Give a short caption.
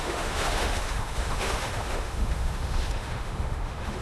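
Small waves lapping against a wooden pier, with a steady low rumble underneath.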